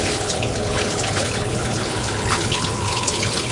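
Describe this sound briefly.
Kitchen faucet running steadily, the stream splashing onto a gutted fish in a stainless steel sink as it is rinsed out.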